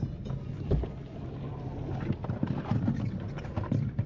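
Outboard motor on an inflatable boat running steadily at low speed while the anchor is let down on its chain and rope. Short knocks and rattles sound over the motor, with a louder thump about a second in.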